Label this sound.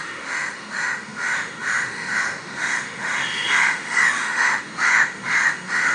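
crow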